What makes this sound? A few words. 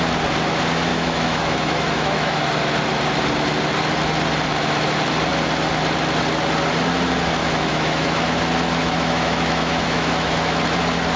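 car engine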